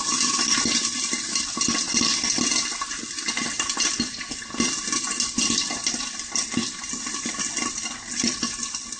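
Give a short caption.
Popcorn kernels in hot oil in a covered wok: a steady sizzle with sharp pops coming at irregular intervals, the popping still slow.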